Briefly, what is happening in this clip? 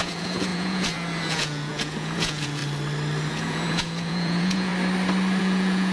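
Electric juicer motor running with a steady hum.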